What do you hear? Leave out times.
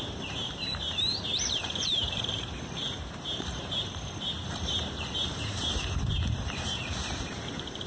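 Wild songbirds singing.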